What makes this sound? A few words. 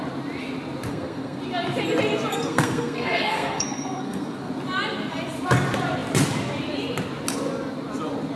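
volleyball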